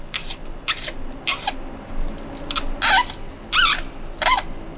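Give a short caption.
Strands of rattan cane scraping and clicking as they are threaded and pulled through the woven cane of a chair seat by hand.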